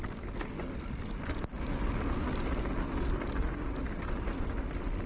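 Mountain bike ridden along a dirt trail: a steady rumble and rattle with wind on the microphone, and a sharp knock a little under one and a half seconds in.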